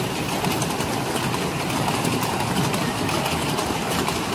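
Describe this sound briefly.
A 7¼-inch gauge miniature steam locomotive hauling a passenger train past. Its exhaust beats and hissing steam run steadily.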